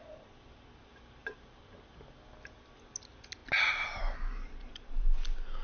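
A man's breathing and mouth noises after a drink: a few faint clicks, then two sharp breathy exhales, about three and a half and five seconds in, with low bumps between them.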